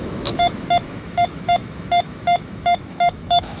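Minelab Go-Find 66 metal detector beeping over a buried target: about ten short, identical mid-pitched beeps at an uneven two to three a second, the first a little longer. The signal marks a coin in the shingle.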